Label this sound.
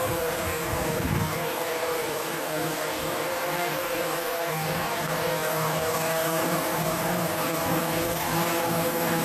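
drone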